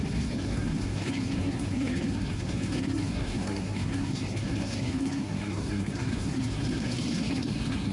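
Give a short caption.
Water running steadily into a fish pond as it is refilled.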